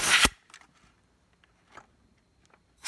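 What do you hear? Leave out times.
Compressed air blasted through a red nozzle straw into a Hoover WindTunnel vacuum's motor, blowing dust out of its vents and rear bearing. The bursts come in about a dozen sharp-edged hisses with pauses between.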